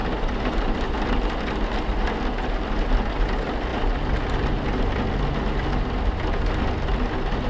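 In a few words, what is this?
rain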